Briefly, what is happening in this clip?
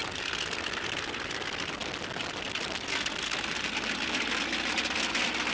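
Shvetsov ASh-82T fourteen-cylinder twin-row radial aircraft engine of an Ilyushin Il-14 running steadily on the ground, driving its propeller.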